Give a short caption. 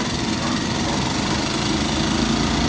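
Honda BF2 2 hp single-cylinder four-stroke outboard running steadily in a test bin of water, its propeller churning the water.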